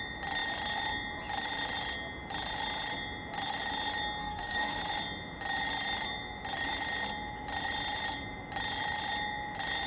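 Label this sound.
level crossing bell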